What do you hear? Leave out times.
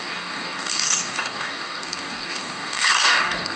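Plastic biscuit-pack wrapper crinkling and rustling as it is pulled open by hand, in scattered short bursts.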